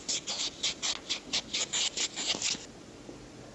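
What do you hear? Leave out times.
Abrasive paper rubbed by hand over the nose-pad area of an acetate spectacle frame: faint, quick, even back-and-forth scratching strokes, the hand finishing of the machined bridge.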